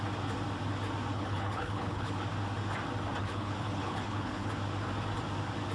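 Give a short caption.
Miele Professional PT 7186 XL commercial tumble dryer running in its heated drying phase: a steady hum and rush of air from the drum motor and heating blower, with faint irregular soft taps as the load of rags tumbles in the drum.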